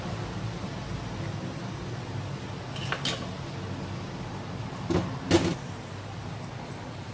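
A few knocks of kitchenware on the countertop, a glass mixing bowl and whisk being put down, over a steady low hum: a light knock about three seconds in, then a louder pair of knocks near six seconds.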